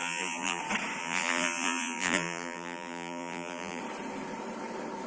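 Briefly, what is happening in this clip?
Coupler peeling and chamfering machine running with a steady hum and a constant whine.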